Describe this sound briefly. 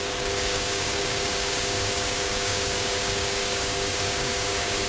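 Steady loud static hiss with a constant electrical hum underneath and a few faint steady tones, unchanging throughout.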